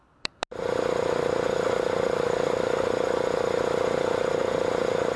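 An air-cooled piston air compressor running steadily and loudly. It starts abruptly about half a second in, after two short clicks, with a constant pitch throughout.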